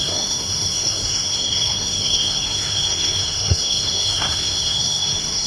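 Steady high-pitched chorus of crickets, unbroken, over a low hum, with one faint tap about three and a half seconds in.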